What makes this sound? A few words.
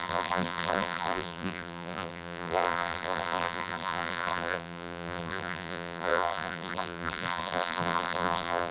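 dog splashing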